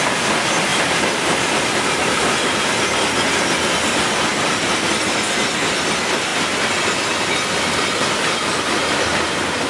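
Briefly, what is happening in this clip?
Freight cars rolling past, with steady noise of steel wheels on the rails.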